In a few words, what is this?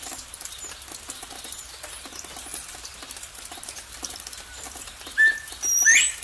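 bobwhite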